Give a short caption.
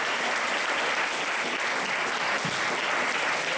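A crowd applauding, a dense and steady clapping.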